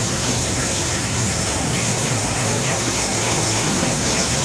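A songbird singing faintly: a rapid series of short falling notes, about four a second, over a steady hiss.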